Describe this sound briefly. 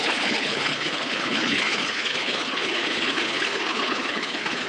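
Model 0-6-0 tank locomotive with a small five-pole electric motor running on the layout's track: steady motor whir and wheel rumble on the rails.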